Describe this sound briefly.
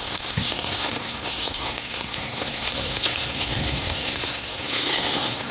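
Mutton sizzling on a wood-fired grill as it is basted with brown butter: a steady high hiss with frequent crackles from the fire and a few louder pops.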